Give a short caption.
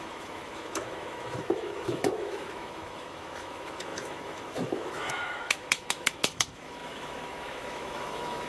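Peterbilt 579 semi truck idling steadily while the air lines and electrical cord are hooked up to a tanker trailer.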